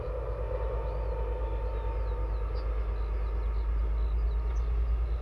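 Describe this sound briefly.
ČD class 740 diesel locomotive hauling a wagon, its engine running with a steady low drone and higher tones above it, growing louder as it approaches. Birds chirp faintly in the background.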